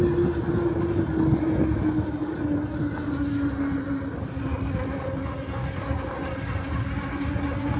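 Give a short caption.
Electric bike motor whining steadily while riding.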